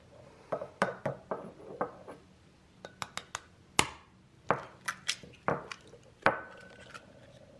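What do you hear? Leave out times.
A ceramic bowl knocked and clinked against a hard stone countertop: a quick series of sharp clicks and knocks, the last loud knock leaving the bowl ringing briefly.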